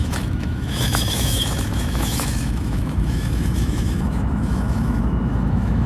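Small RC crawler truck driving over loose rock, with stones clicking and scraping under its tyres and a brief louder stretch about half a second in.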